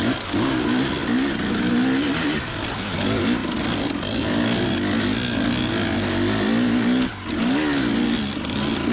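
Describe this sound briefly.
Two-stroke dirt bike engine ridden hard.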